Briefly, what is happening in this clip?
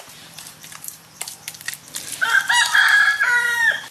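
Chickens calling.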